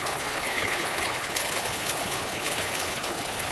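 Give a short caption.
Steady rain falling, with scattered drops ticking close by.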